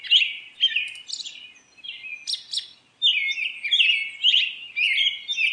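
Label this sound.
birds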